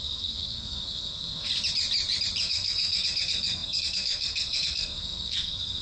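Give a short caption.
Steady high-pitched insect drone throughout, with birds calling over it.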